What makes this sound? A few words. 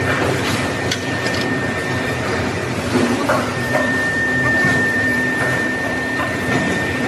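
machinery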